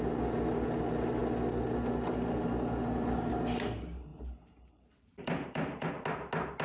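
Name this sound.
drill press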